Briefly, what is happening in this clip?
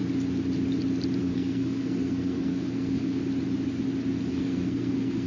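A steady low hum made of several held tones that do not change, with a few faint, scattered ticks over it.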